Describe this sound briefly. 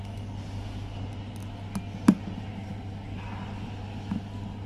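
About six short sharp clicks of a small screwdriver working the caseback screws of a Casio Edifice watch.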